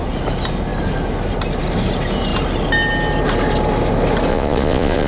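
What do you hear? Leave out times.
Diesel locomotive passing close by, its engine running and its wheels clicking over the rail joints, growing louder as it comes alongside.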